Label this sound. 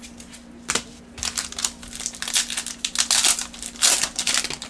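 card pack wrapper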